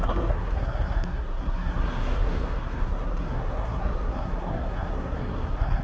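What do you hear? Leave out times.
Road traffic at a busy city intersection: a steady low rumble of car engines and tyres.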